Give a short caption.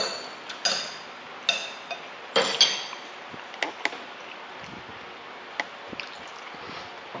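Metal spoons and forks clinking and scraping against ceramic plates during a meal.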